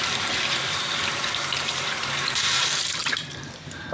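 Cold water running from a bathroom sink tap over hands being rinsed of dish soap, splashing louder for under a second past the midpoint. The tap is then shut off about three and a half seconds in.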